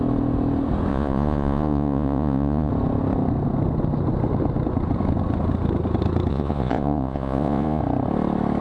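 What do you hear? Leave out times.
Enduro dirt bike engine, heard close from the bike itself, revving up and down again and again as it rides a dirt trail.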